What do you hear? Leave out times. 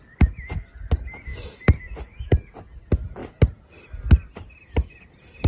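A football being juggled.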